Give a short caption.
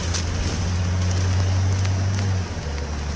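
Cummins ISB 6.7-litre diesel engine of a Thomas C2 school bus running under way, heard from inside the cab.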